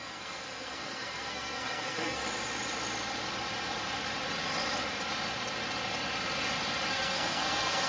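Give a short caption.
Pro Stock Diesel four-wheel-drive Dodge Ram pickup pulling a sled at full throttle, its diesel engine holding a steady high note that sags slightly late in the run.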